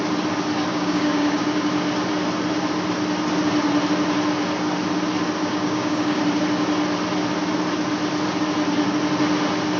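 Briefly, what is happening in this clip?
Large lathe running steadily while facing a big metal flange: a constant machine hum with two held low tones over an even hiss, unchanging throughout.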